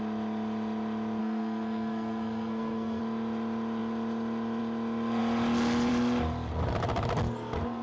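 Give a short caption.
Porsche 911 Carrera (991.2) twin-turbo flat-six with a titanium exhaust, first running at a steady, even note.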